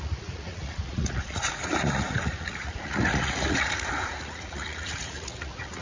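Water splashing and sloshing around a sea kayak as it is leaned hard onto its side and brought back upright, the splashes bunched in the middle, over a steady low wind rumble on the microphone.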